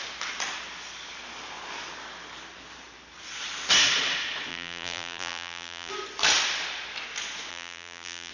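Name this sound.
impact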